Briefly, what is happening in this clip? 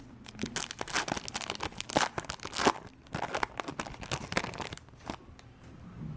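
Foil trading-card pack wrapper being torn open and crinkled by hand.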